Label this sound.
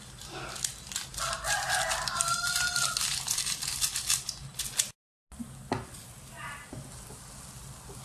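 rooster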